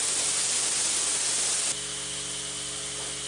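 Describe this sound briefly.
Loud hiss of gas venting at a rocket engine test stand. It cuts in and out abruptly.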